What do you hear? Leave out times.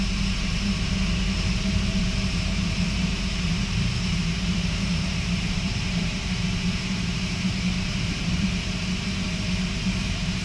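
Electric passenger train running at speed, heard from inside the carriage: a steady rumble with a faint whine that rises slightly in pitch.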